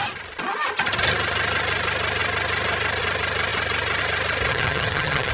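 Tractor engine starting about half a second in, then running steadily with a low hum.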